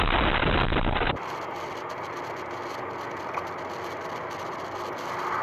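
A loud, even noise for about two seconds, then a sudden cut to quieter, steady car driving noise of engine and tyres on a highway, growing a little louder near the end.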